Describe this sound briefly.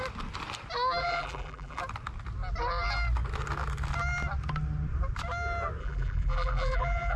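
Canada geese honking as a flock circles overhead.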